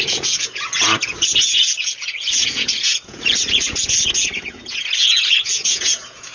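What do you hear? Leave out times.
Male budgerigars chattering and chirping almost without pause, with short squawks mixed in, while they flap and splash in a metal water bowl.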